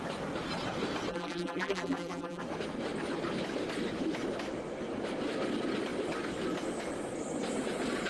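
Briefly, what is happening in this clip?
Steam-hauled excursion train led by a New Zealand Railways Wab-class 4-6-4T tank locomotive rolling past close by, its wheels clattering over the rail joints.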